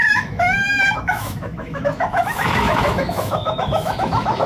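Animal calls: two short pitched calls in the first second and a half, a brief rough noise near the middle, then a fast run of clucking pulses.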